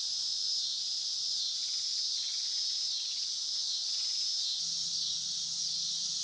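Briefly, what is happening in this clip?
Insect chorus: crickets chirping in a dense, steady, high-pitched trill.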